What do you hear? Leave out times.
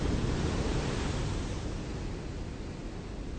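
Ocean surf washing onto a beach: a continuous rushing noise that swells and ebbs.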